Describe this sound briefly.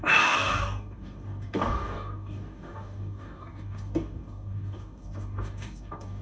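A man drinking a shot of vodka.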